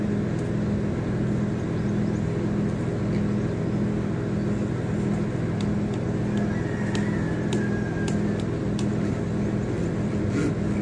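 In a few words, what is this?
diesel engine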